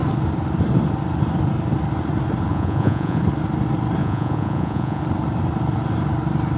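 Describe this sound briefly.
Royal Enfield Himalayan's 411 cc single-cylinder engine running steadily at road speed, pulling a sidecar on a gravel road.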